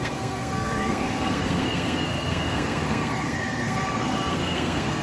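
2006 Okuma V80R CNC vertical lathe's table spindle spinning up under power: a motor whine rises in pitch, holds, dips briefly and climbs again, then starts falling near the end as the spindle slows. A steady machine hum and a short click near the start sit underneath.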